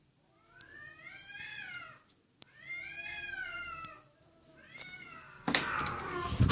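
A cat yowling: two long drawn-out calls that rise and then fall in pitch, then a short third one. About five and a half seconds in, loud knocking and rustling come in as the phone is moved.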